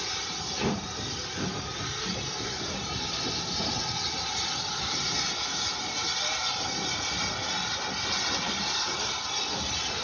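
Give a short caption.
U class 2-6-0 steam locomotive 31806 moving off.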